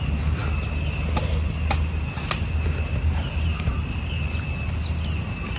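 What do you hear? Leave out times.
Outdoor forest ambience: a steady high insect drone with faint chirps over a low rumble, broken by a few sharp clicks or taps.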